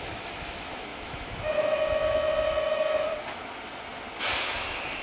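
A train horn sounds one steady note for about two seconds, starting about one and a half seconds in. About a second after it stops, a sudden burst of air hiss starts and fades, over the low rumble of the waiting trains.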